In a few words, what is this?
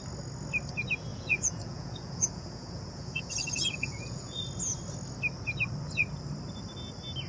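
birds and insects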